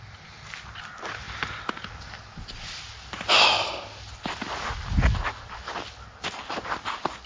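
Footsteps crunching over dry grass, pine needles and twigs on a forest trail, with scattered light snaps and rustles. A louder breathy rush comes about three and a half seconds in, and a low thump a little later.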